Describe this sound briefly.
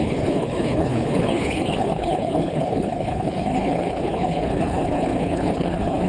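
Go-kart engine running steadily at speed through a lap.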